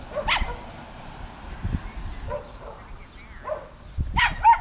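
Chihuahua giving several short, yappy barks, spaced a second or so apart, the loudest near the end.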